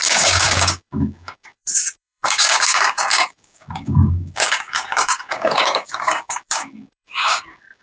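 Foil wrapper of a trading-card pack tearing and crinkling in two long rips, followed by a quick run of short clicks and snaps as the cards are handled.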